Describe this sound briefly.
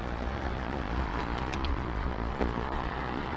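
Wind rumbling on a phone microphone with road traffic noise, broken by a couple of abrupt cuts where the sound drops out.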